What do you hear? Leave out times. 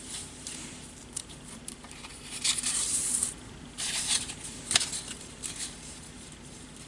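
Sheets of card and paper rustling and sliding over a cutting mat as they are lifted and moved about, in several short bursts with a few light clicks.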